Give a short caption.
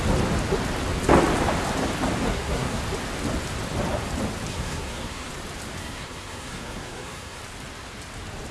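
Thunderstorm: rain hissing steadily.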